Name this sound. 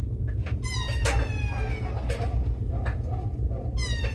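kitten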